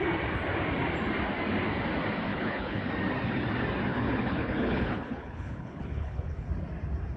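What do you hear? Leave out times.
Airplane passing low overhead.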